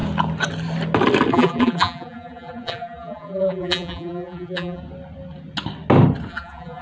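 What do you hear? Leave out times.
Close-up eating sounds: scattered crisp clicks and crackles of chewing.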